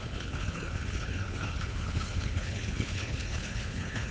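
Pickup truck engine idling, a steady low rumble.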